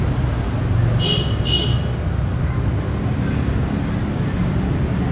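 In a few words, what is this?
rumble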